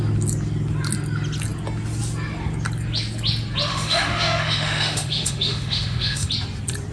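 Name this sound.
bird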